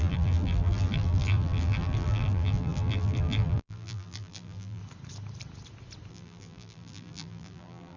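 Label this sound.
caracal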